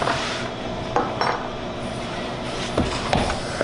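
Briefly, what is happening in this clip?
Dynafile air-powered belt file: a few knocks and clicks of handling.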